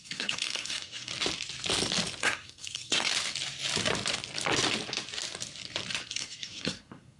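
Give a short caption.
Reformed gym chalk crushed and crumbled between bare hands: dry, crunchy crackling as the blocks break, with hard chunks clinking as they drop onto a pile of chalk.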